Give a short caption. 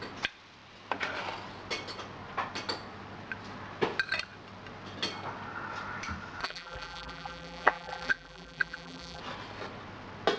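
Kitchen knife and fork clicking and tapping against a plastic cutting board and a ceramic plate as braised pork ear is sliced and served, in irregular taps throughout.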